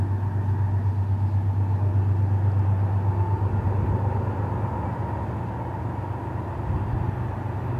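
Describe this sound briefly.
Lead units of a BNSF intermodal train, GE ES44C4 diesel-electric locomotives, running steadily as they pass.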